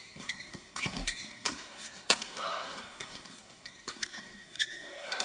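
Badminton rally: sharp racket strikes on a shuttlecock, one every half second to a second, with shoes squeaking on the court near the end.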